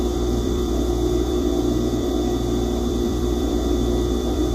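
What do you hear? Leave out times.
Steady low electrical hum with a faint hiss and a soft, regular pulsing low down: room tone, with no sound heard from the candle flame.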